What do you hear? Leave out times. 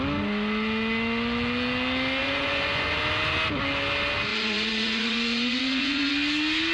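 Yamaha YZF-R1 sportbike's inline-four engine at high revs.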